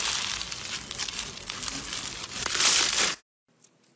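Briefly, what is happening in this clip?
Pink floam slime full of white foam beads squeezed and kneaded by hand, giving a loud, dense crackling.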